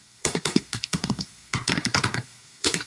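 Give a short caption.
Typing on a computer keyboard: quick runs of keystrokes separated by short pauses.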